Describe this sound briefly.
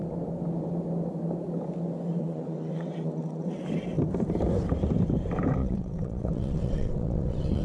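Steady low rumble of a running motor vehicle, with a droning hum.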